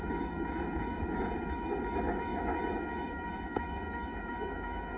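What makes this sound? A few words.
crossing bell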